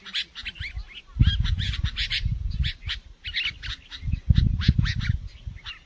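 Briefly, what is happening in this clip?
Bulbuls calling in quick runs of short, sharp chirps.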